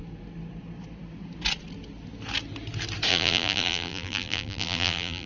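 Rustling and crackling of dry debris being disturbed, with a couple of sharp clicks about one and a half and two and a half seconds in, then a longer stretch of rustling in the second half.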